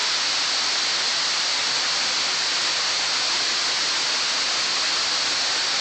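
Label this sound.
fountain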